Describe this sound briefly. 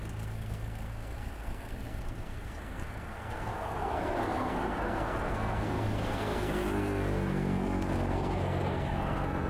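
Road traffic going past close by: motor vehicles passing with a steady engine drone underneath.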